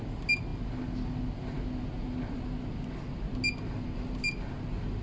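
Furuno NAVTEX NX-700 receiver's keypad beeping as its keys are pressed: three short high beeps, one about half a second in and two close together near the end, over a low steady hum.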